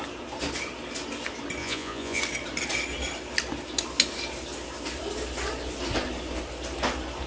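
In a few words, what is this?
cutlery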